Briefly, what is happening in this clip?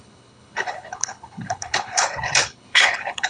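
Small plastic parts of a toy train engine being handled with a small screwdriver: irregular clicks, taps and light clatters, with a few louder knocks as the pieces are turned over and fitted.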